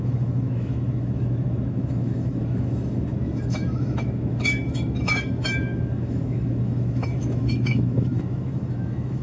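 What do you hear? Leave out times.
Glass beer bottles clinking together as they are handled on a store shelf.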